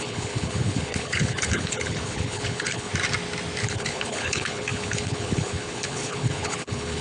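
Light clicks and taps of hands fitting parts and wires into a vented metal instrument enclosure, some in quick clusters, over a faint steady hum.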